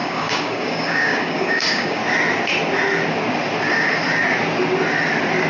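Four short, sharp clicks from a sign-language presenter's hands striking and clapping together as he signs. The loudest come about two seconds in and near the end.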